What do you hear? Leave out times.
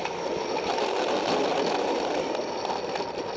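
Steam locomotive running along the track.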